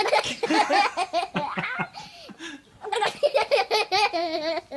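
A toddler laughing hard while being tickled, in rapid bursts of giggles with a short lull about halfway through.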